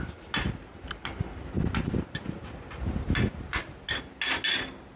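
Metal spoon clinking and scraping against a ceramic bowl while cutting into boiled duck egg: a string of sharp, irregular taps, the loudest cluster near the end.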